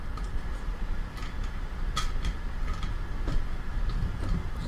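Scattered light metallic clicks of a timing chain on a 2007 Audi A4 2.0T cylinder head, handled by hand and seated onto the cam adjuster and sprocket. The sharpest click comes near the end.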